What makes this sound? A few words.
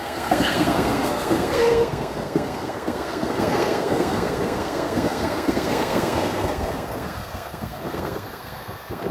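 train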